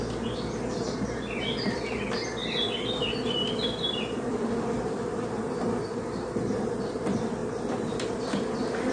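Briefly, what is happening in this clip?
Honeybees buzzing in a steady hum over the open hive's frames, with a few sharp clicks scattered through.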